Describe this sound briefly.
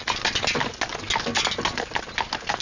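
Hooves of a pair of draught horses clip-clopping steadily on an unpaved road as they pull a wagon.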